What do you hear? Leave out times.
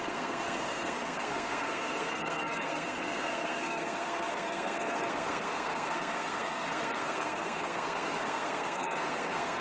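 Helicopter turbine engines and rotor in flight: a steady loud rush with a constant high whine.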